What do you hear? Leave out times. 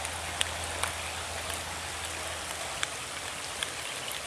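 Rain falling steadily on a lake's surface.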